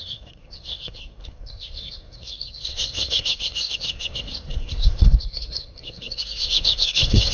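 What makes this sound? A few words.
songbirds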